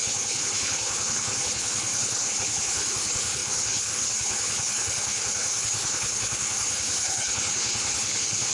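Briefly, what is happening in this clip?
Large vertical band saw running steadily while it rips albasia timber into boards.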